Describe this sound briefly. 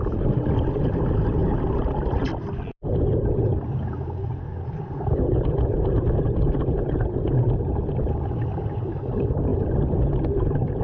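Muffled underwater noise picked up by a diver's camera: a steady low rush of water with gurgling bubbles.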